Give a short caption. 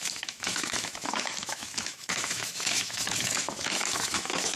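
Plastic mailing envelope and paper packing being crinkled, crumpled and torn open by hand.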